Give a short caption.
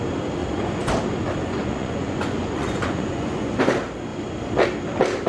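Parked electric train idling at a platform, a former Nanao Line 413-series express: a steady hum and hiss from its roof air conditioners and onboard equipment.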